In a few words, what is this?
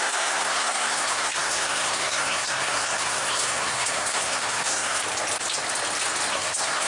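rain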